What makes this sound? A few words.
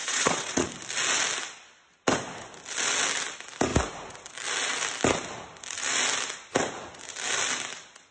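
fireworks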